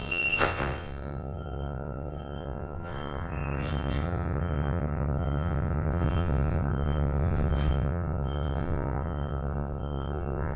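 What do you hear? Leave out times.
Inside a city bus.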